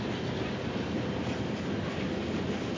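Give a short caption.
Nathan K5H five-chime air horn on a GE C44-9W diesel locomotive sounding three blasts.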